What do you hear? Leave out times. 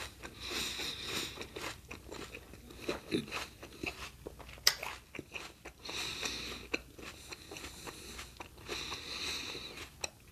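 Close-miked chewing of raw fruit and vegetables: a steady run of crisp, wet crunching.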